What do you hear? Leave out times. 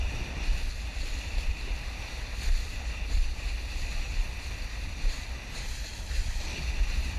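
Wind rumbling on an action camera's microphone while kitesurfing, over the hiss of the kiteboard skimming across choppy water.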